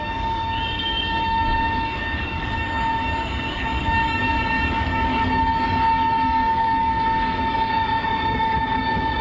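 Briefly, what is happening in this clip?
Electric passenger train moving through a station.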